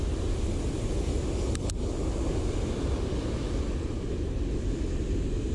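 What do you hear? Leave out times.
Steady wind buffeting the camera microphone over the roar of breaking surf on the beach.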